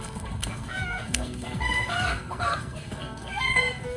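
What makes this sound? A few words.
chicken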